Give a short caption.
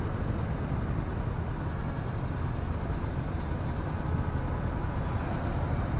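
Motorcycle ride through city traffic: steady engine and road noise.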